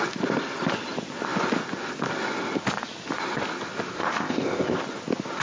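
Footsteps on a dirt forest trail littered with dry leaves and twigs, an irregular step every half second or so, with a sharper step just after the start and another near the end.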